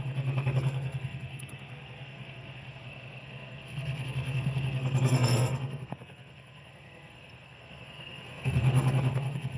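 Milling machine motor running with an end mill cutting a slot in thick steel plate: a steady hum that swells louder three times, with a brief harsh burst about five and a half seconds in.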